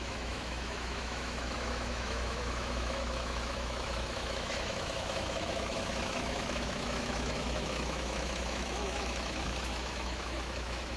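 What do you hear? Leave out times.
A large vehicle's engine running steadily with a low rumble, and a sharp knock late on.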